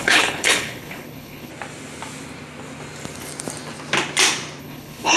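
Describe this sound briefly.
A toddler laughing in high-pitched bursts several times.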